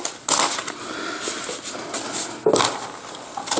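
Punched sheets of thick watercolor paper rustling as they are handled and lined up, with two sharp clicks, one about half a second in and one about two and a half seconds in.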